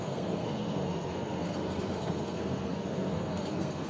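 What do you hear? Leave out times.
Window patching machine for printed paper running at speed: a steady, rapid mechanical clatter with a constant tone running through it.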